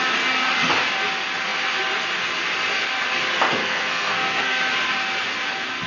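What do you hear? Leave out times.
Vacuum cleaner running steadily, its motor giving a constant hum under a rushing noise.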